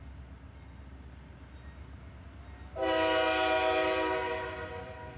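A diesel locomotive's multi-chime air horn sounds one blast: a loud chord that starts abruptly about halfway through, holds for about a second and a half, then dies away. A steady low rumble runs underneath.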